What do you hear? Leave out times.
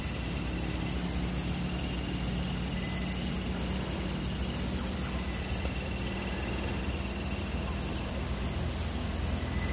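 Crickets trilling in a steady, high-pitched night chorus, with a faint low hum underneath.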